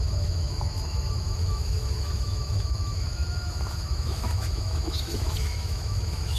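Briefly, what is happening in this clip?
Insects droning steadily at two high pitches over a low, steady rumble, with a few faint short rising chirps and a couple of brief clicks.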